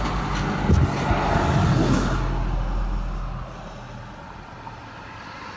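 Low steady hum of an idling car heard inside the cabin, with a sharp thump about a second in and a rustle after it; the hum drops away a little after halfway, leaving quieter cabin noise.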